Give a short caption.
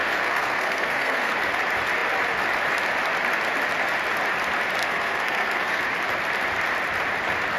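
Large stadium crowd applauding, a dense, steady wash of clapping from thousands of spectators.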